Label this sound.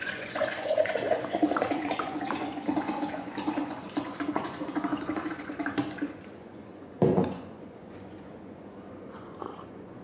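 beer pouring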